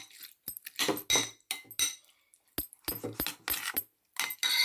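Metal cutlery stirring yogurt raita in a glass mixing bowl, clinking against the glass in irregular taps, some of them ringing briefly.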